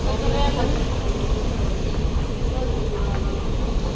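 Airport terminal ambience: a steady low rumble with indistinct voices of people nearby, heard most around the start and again about three seconds in.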